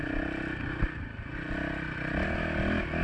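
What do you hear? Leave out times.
Honda dirt bike engine running under way, its pitch rising and falling with the throttle, with frequent knocks and clatter from the bike jolting over the rough trail.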